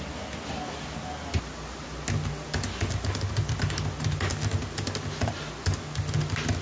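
Typing on a MacBook Air laptop keyboard: faint, quick, irregular key clicks, one stray click first, then a steady run of typing from about two seconds in until just before the end.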